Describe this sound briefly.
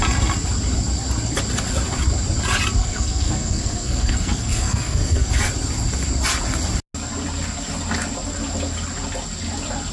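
Steady high drone of insects chirring, with scattered scrapes and knocks of a steel trowel on wet mortar and hollow cement blocks as the blocks are laid.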